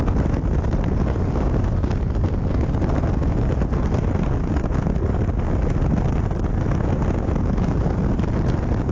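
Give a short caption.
Steady wind rush buffeting a GoPro microphone on a moving Harley-Davidson Ultra Limited motorcycle, mixed with the bike's V-twin engine and road noise at cruising speed.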